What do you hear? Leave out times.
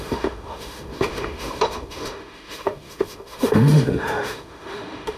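Hard plastic air cleaner cover being worked onto a Briggs & Stratton V-twin Intek engine by hand: irregular clicks, knocks and scrapes of plastic against the engine as the cover is pushed and fiddled at. It does not want to line up.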